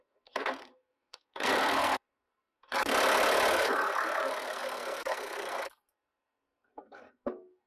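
DeWalt 20V cordless impact wrench hammering off the upper control arm mounting nuts on a truck's front suspension: a short burst, then a half-second burst, then a run of about three seconds that eases off partway through. A couple of light metal knocks follow near the end.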